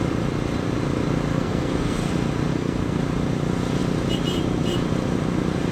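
Steady engine and tyre noise inside a car's cabin while it drives along at highway speed.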